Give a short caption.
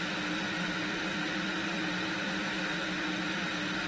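Van's RV-10's piston engine and propeller droning steadily in flight, with airflow rushing over an outside, wing-mounted microphone.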